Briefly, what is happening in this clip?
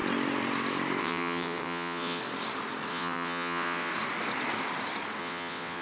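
Steady rush of city traffic.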